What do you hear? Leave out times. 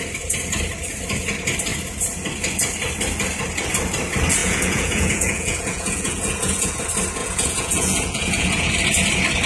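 Diesel locomotive engine idling steadily below, a low even rumble with scattered light clicks over it.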